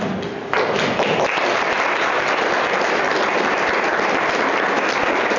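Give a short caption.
Congregation applauding.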